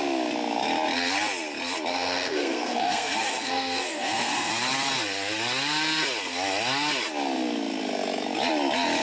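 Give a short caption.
Gasoline chainsaw cutting through a felled coconut palm trunk. Its engine pitch falls and rises over and over as the chain bites into the wood in the first part.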